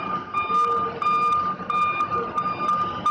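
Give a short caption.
Mining haul truck backing up with its reversing alarm sounding.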